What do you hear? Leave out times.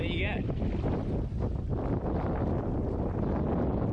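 Small outboard-powered boat running fast on open sea: the motor and the rushing wake under heavy wind on the microphone.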